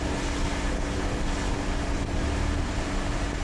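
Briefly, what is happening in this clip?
Petrol pump dispensing fuel into a car: a steady mechanical hum with a few held tones, over a rushing hiss.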